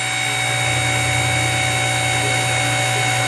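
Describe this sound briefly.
Powered Model 54 tube bender running steadily with a low hum and a faint whine while bending 2-inch DOM tube; a single click just after it starts.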